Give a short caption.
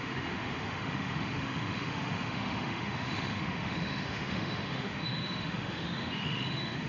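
Steady traffic at a busy road junction: car, auto-rickshaw and motorcycle engines and tyres passing.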